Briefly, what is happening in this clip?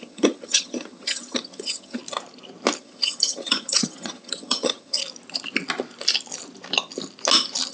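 Close-up chewing of food with many irregular, crisp crunches and wet mouth sounds.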